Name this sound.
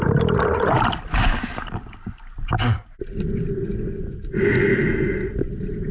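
breathing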